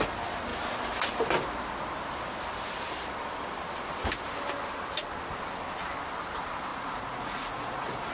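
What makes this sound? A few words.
motorhome door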